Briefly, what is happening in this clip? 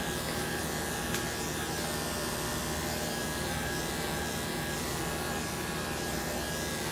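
Corded electric dog-grooming clippers running with a steady motor hum as the blade shaves through a long-haired dog's coat, with a few faint ticks along the way.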